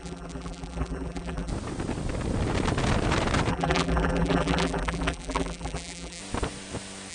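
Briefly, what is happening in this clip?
A steady machine hum with several even low tones.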